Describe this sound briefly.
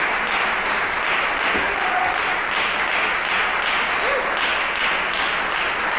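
Audience applause.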